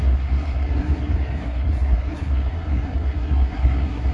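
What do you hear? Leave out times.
Steady low rumble with a faint constant hum and a few faint ticks: background noise with no activity in front of the microphone.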